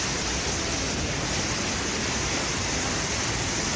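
Muddy floodwater from heavy rain rushing down a rocky cascade and churning over stones: a loud, steady rush of water.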